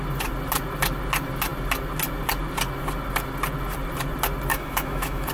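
A tarot deck being shuffled by hand: a steady run of light, sharp card clicks, several a second.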